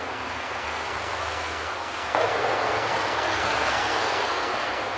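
Street traffic noise, then a large vehicle passing close by from about two seconds in, its noise jumping up sharply and staying loud.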